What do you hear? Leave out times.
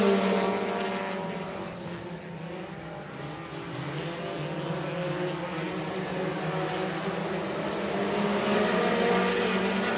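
Several dirt-track stock car engines racing around the oval, their pitch rising and falling as they go through the turns and down the straights.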